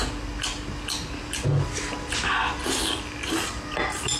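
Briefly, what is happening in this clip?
Close-up eating sounds: wooden chopsticks clicking and scraping against a glass bowl of rice, with wet chewing of fatty braised pork belly.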